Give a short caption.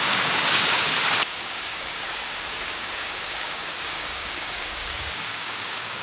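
Valley stream water rushing with a steady hiss.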